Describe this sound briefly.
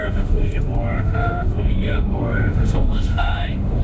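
Steady road and engine noise inside a moving car's cabin, under people talking.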